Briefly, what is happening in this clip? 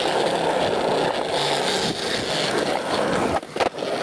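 Skateboard wheels rolling on smooth concrete close up, a steady rolling noise.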